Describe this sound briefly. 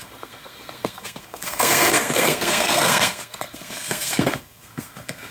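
Folding knife slitting packing tape along a cardboard box.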